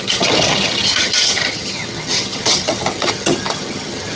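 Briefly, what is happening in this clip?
Clicks and knocks from the knob and latch of a stage-set door being worked, and the door being opened and shut.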